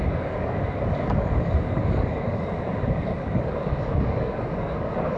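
Distant long passenger train running along the track: a steady rumble of wheels and coaches.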